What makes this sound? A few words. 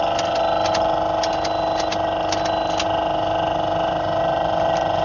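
machine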